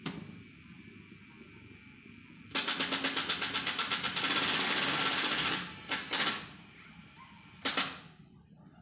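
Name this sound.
power tool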